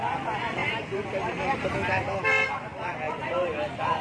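A vehicle horn gives one short honk of about half a second, a little past the middle, over a crowd of people talking in the street.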